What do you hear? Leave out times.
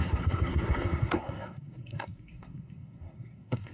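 Motor scooter on the move.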